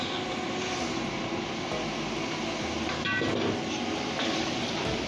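Metal ladle stirring and clinking against a steel wok, with one sharp ringing clank about three seconds in, over the steady rushing noise of the wok burner.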